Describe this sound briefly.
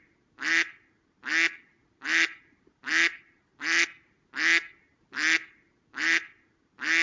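An animal calling repeatedly.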